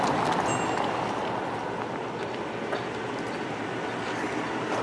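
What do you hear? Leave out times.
A Chrysler 300C driving slowly over a paved stone road.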